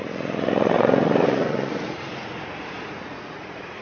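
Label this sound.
jet aircraft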